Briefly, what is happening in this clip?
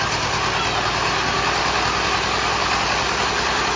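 Engine of a mobile band sawmill running steadily at a constant speed. Its low hum carries a dense, even mechanical hiss.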